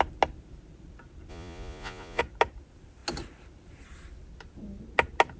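Plastic buttons on a handheld Kingbolen YA200 OBD2 code reader clicking as they are pressed to step through its menu. The faint clicks come in quick pairs, three times, with one softer click between.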